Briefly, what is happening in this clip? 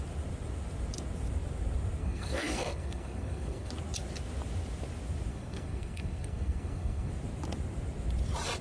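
Scattered scratches and clicks of hand-sanding work on a plastic headlight lens, stripping old clear coat.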